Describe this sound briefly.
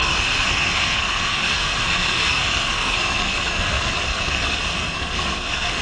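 Yamaha MT-09 motorcycle at road speed: steady wind rushing over the on-board camera with the bike's three-cylinder engine running underneath.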